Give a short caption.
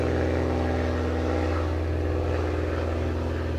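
Britten-Norman BN-2 Islander's twin propeller engines at takeoff power.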